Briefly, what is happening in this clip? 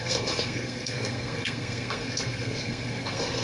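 Spoons clinking and scraping against plates and bowls as people eat: scattered short clicks throughout, over a steady low hum.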